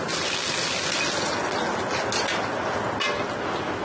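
Steady sizzle of a block of smoked ahi tuna searing in hot olive oil in a sauté pan, with two sharp clicks about two and a half and three seconds in.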